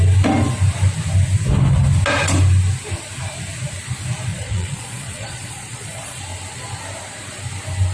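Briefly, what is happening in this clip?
Egg masala gravy cooking in a non-stick pan while a spatula stirs it.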